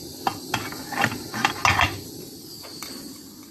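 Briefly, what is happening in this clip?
A butane torch lighter hissing steadily as it lights a can of Sterno, with several sharp metal clinks of the can being handled.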